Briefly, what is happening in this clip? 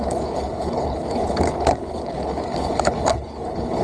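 Road bike rolling, heard from a camera mounted on the bike.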